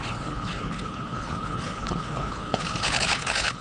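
Outdoor ambience with a steady high-pitched hum, scattered sharp clicks and a short burst of rustling noise near the end.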